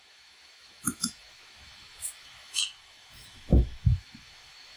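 Scattered clicks of a computer mouse: a quick pair about half a second in, then single clicks, two of them heavier with a low thud about three and a half seconds in.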